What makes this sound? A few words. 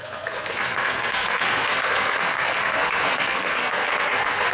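audience applause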